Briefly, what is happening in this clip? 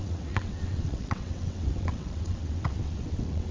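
A basketball bouncing on a concrete court as a player dribbles.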